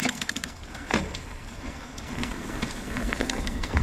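Mountain bike setting off on a dirt trail: scattered sharp clicks and rattles from the bike and trail, over a low rumble of tyres and wind that grows louder toward the end.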